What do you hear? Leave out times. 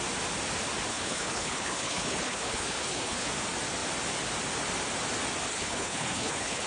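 Whitewater rushing and churning over rocks below a waterfall: a loud, steady noise of fast-flowing water.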